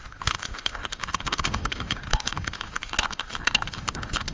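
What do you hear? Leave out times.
Handling noise from a camera strapped to a Jack Russell terrier as the dog moves through grass: dense rubbing and rustling with many sharp knocks from the camera jostling.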